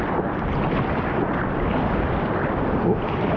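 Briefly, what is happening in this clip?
Wind buffeting the camera's microphone over rushing ocean surf, a steady loud roar.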